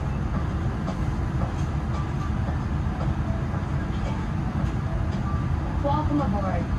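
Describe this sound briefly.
Steady low rumble inside a Boeing 787-9 airliner cabin, the air-conditioning and aircraft systems running.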